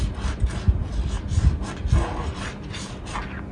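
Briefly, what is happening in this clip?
Green-cheeked conures' claws and beaks scratching and clicking on a wooden perch and sisal rope: scattered light clicks and soft rubbing.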